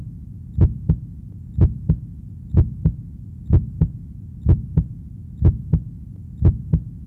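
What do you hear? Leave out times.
Heartbeat sound.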